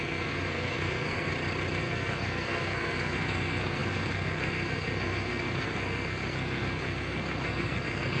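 Small motorcycle engine running steadily while under way, heard from on board as a constant low hum.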